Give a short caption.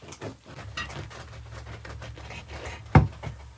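Rain pattering steadily.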